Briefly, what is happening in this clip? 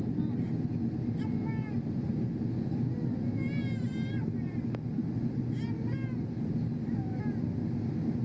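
Steady airliner cabin noise during descent, the low rush of airflow and jet engines heard from a window seat. Faint voices of other passengers come through now and then.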